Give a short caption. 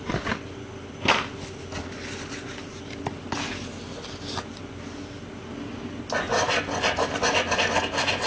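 Coin scratching the coating off a paper scratchcard: bursts of rapid scraping strokes broken by short pauses.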